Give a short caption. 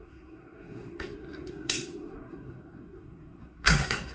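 Hands handling a plastic glue bottle and small tools on a cutting mat.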